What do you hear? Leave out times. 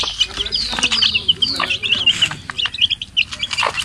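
Chicks peeping in a rapid, continuous run of short high chirps as they feed, with scattered sharp taps and a few lower calls mixed in.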